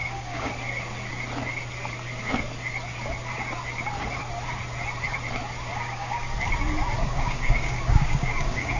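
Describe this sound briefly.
Outdoor chorus of animal calls.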